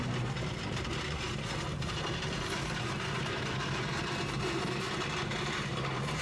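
A car engine running fades out in the first half-second. What follows is a steady loud mechanical din with tool clatter, as mechanics take a wheel off a rally car.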